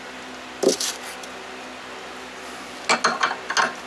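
Sharp hard clicks and knocks of a wooden yo-yo blank and chuck key being handled in a metal lathe scroll chuck, with the lathe stopped. There is one knock about a second in, then a quick run of about five clicks near the end.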